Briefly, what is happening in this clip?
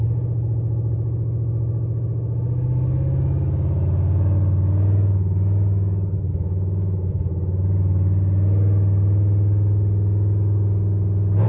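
Square-body GM pickup's engine running, heard from inside the cab as the truck drives slowly.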